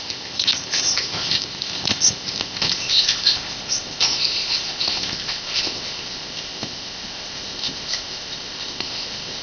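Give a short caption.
Degus scratching, shuffling and rustling about in their cage bedding, with many small scattered clicks and scratches.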